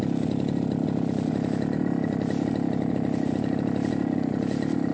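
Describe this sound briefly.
Firman backpack brush cutter engine running at a low, even speed.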